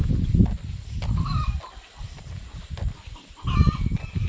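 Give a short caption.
A domestic rooster crowing.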